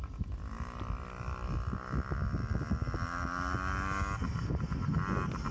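Small dirt bike's engine running under throttle, its note rising slowly as it pulls away, then fading about four and a half seconds in. Wind buffets the microphone throughout.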